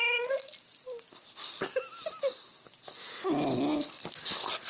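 Boxer dog vocalising: a high, wavering whine tailing off just after the start, a few short whimpers about two seconds in, then a louder, lower, rougher moan about three and a half seconds in.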